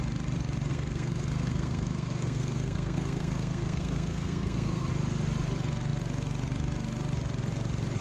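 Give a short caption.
Modified riding lawn mower's small engine running steadily on an off-road trail.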